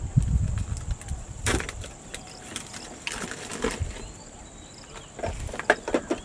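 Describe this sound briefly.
A few sharp clicks and knocks of a dart gun being loaded and handled, over a steady high insect drone with small repeated chirps.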